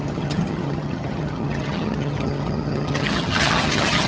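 Steady low rumble of wind and water around a small fishing boat, with a short rush of noise about three and a half seconds in.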